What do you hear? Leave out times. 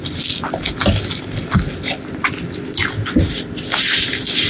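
Close-miked eating: wet chewing and crunchy bites of rice with butter chicken curry eaten by hand, made up of many quick, sharp mouth clicks.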